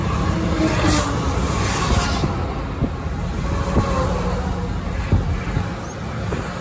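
Highway road noise from a car travelling on the interstate: a steady low drone of engine and tyres, with a brief whoosh about a second in.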